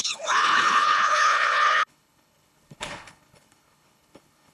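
A squeaky dog toy squeezed in one long, loud, harsh squeal of about two seconds that cuts off suddenly. About a second later comes one sharp knock from a door.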